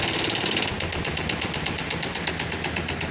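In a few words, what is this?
machine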